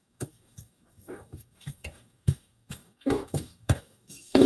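Scattered clicks and knocks of kitchen utensils handled on a counter, with one louder clatter near the end that rings briefly as it fades.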